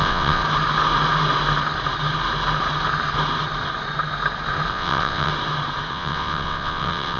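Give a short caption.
Suzuki Intruder VS700's V-twin engine running steadily, a low drone that holds an even pitch throughout.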